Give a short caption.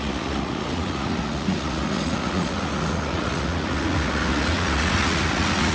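Freight train cars rolling past.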